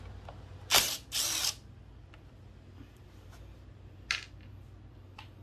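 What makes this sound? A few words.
power tool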